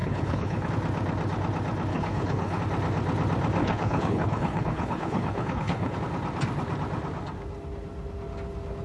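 An engine running steadily at idle, with a few faint clicks over it. It gets quieter about three-quarters of the way through, and a thin steady hum note comes in.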